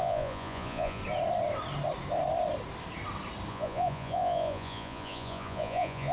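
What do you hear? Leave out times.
Spotted dove cooing.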